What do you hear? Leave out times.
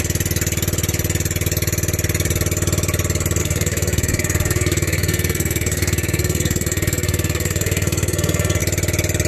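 Engine of a motorized outrigger boat running steadily at cruising speed, a constant drone with a hiss of water and wind over it.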